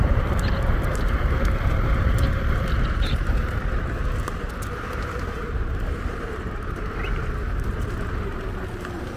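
Electric skateboard riding: wheels rumbling over pavement under a motor whine that slowly drops in pitch toward the end as the board slows, with a few light ticks.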